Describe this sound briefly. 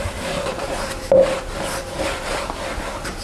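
Wooden rolling pin rolling dough thin on a floured wooden board, a soft rubbing.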